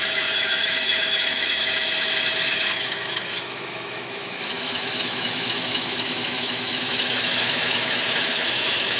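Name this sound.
band saw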